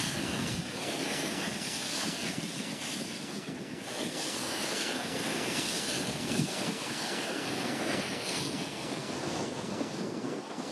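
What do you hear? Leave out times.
Steady wind buffeting the microphone over the rush of sea water along the hull of a moving passenger boat.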